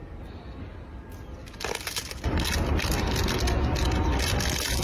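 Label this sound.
plastic wrapper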